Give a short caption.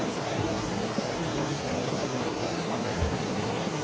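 Waterfall's steady rush of falling water.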